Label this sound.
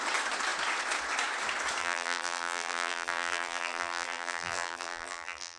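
applause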